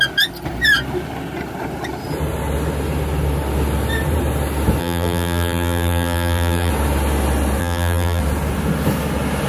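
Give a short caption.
CAT D5K XL crawler dozer's diesel engine running steadily under load as the blade pushes loose soil. Short sharp metallic squeaks and clanks from the tracks and undercarriage come in a few clusters.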